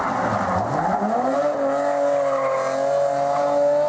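BMW E30 3 Series rally car under hard acceleration out of a loose-surface corner. It opens with a sudden burst of gravel and tyre noise, then the engine note rises for about a second and holds high and steady.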